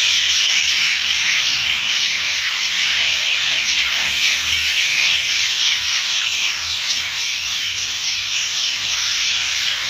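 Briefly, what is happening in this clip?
A steady, dense, high-pitched outdoor chorus of many small chirping animals.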